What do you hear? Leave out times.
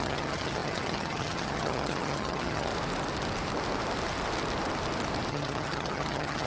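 Motorcycle ridden along a sandy desert track, heard from a helmet-mounted camera: a loud, steady rush of wind over the microphone mixed with the engine's drone.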